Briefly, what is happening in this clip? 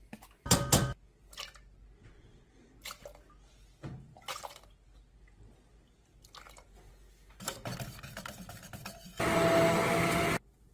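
Wire whisk ticking and scraping against a glass mixing bowl as chocolate and milk are stirred.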